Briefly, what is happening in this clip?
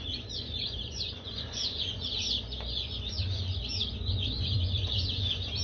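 Baby chicks peeping nonstop: many short, high peeps that fall in pitch.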